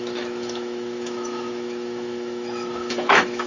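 A metal lathe's cross slide and tool holder being hand-adjusted with the machine stopped: faint clicks near the start and one sharp metallic click about three seconds in, over a steady electrical hum.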